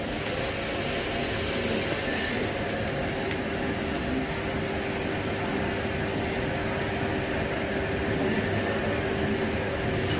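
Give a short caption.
Cotton wick making machine running: its electric motor and chain-driven rollers give a steady hum.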